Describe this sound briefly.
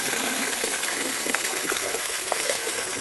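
Heavy tropical downpour with rainwater running and trickling down a rusty metal roof gutter.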